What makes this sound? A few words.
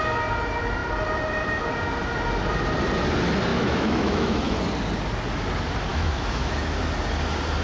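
fire engine siren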